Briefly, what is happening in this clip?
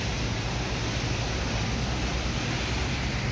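High-pressure water jets from hoses hissing and splashing onto wet sand heaps in a steel barge hold, washing the sand into slurry, over a steady low engine drone from the pumping machinery.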